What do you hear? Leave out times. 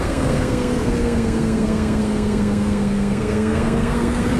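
Suzuki Hayabusa's inline-four engine, heard from the rider's seat over wind rush.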